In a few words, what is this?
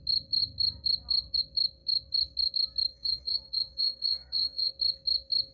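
cricket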